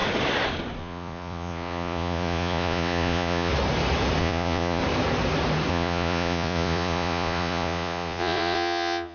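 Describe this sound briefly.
A string of Australian trains passing one after another, cut abruptly from one to the next.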